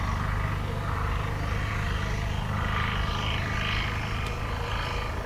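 Steady low rumble and hum of an approaching freight train led by twin WAG-5 electric locomotives.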